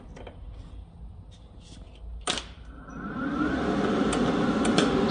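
A sharp click about two seconds in, then the ARCCAPTAIN MIG205MP welder's cooling fan spins up, rising at first and then running steadily.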